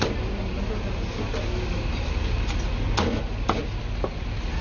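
Cleaver chopping roast suckling pig on a thick wooden chopping block: a handful of sharp, irregular knocks, the strongest right at the start and about three seconds in, over a steady low background rumble.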